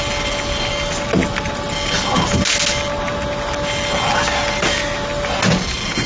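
Sharp clicks and knocks of hard plastic as a toy kitchen appliance's panel, buttons and door are handled, a handful in all, with a cluster about two and a half seconds in. A faint steady hum stops at the last click near the end.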